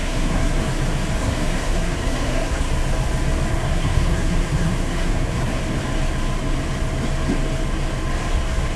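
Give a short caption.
Passenger train running along the track, heard from aboard: a steady loud rumble of wheels on rails with a steady whine over it.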